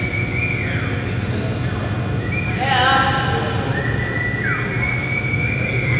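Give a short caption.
A horse whinnying faintly.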